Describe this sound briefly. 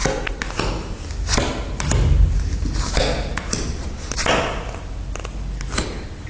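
A tarot deck being shuffled in the hands and cards dealt out: a string of quick card clicks and taps, with a few louder snaps scattered through.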